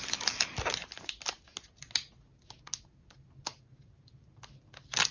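Foil wrapper of a Pokémon booster pack crinkling, loud at first and dying away after about a second and a half, then a few light clicks as cards are handled, and a louder burst of crinkling near the end.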